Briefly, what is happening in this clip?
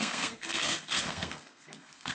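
Tissue paper and a paper gift bag rustling and crinkling as a present is pulled out of the bag by hand.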